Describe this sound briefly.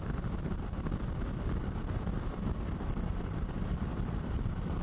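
Kawasaki Versys 650's parallel-twin engine at a steady cruise, mixed with wind and road noise from the moving bike.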